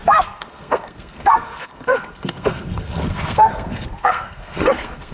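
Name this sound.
dog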